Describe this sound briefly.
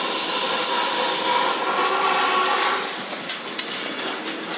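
Metal clicks and knocks of a steel gate clamp being fitted and tightened around galvanized chain link gate posts.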